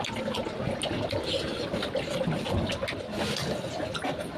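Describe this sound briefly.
Close-miked eating sounds: wet chewing and sharp mouth and lip clicks while rice and fish are eaten by hand, over a steady background rush.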